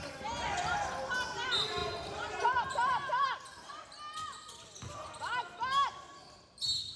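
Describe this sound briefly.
A basketball being dribbled and bouncing on a hardwood gym floor during a game, with players and spectators calling out, all echoing in a large hall.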